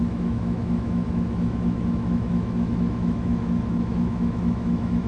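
A steady low mechanical hum that pulses in an even rhythm, with a faint steady high tone over it.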